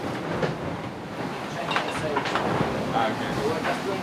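Steady rushing and rumbling of an IMOCA racing yacht moving through the sea, heard inside its enclosed cockpit, with a few sharp knocks and rattles about halfway through.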